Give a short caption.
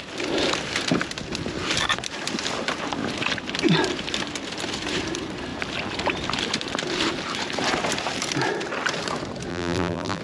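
Dry twigs and branches cracking and rustling as a person forces a way through a dense thicket, with many short snaps scattered throughout. The brush scrapes close past the camera's microphone.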